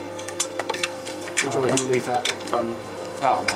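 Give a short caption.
Spanners and loose metal engine parts clinking and tapping in irregular short clicks as the belt and pulley gear is worked off the front of a 2.5 TDI V6 engine, over a steady low hum.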